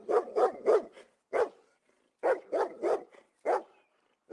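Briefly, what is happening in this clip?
A dog barking repeatedly.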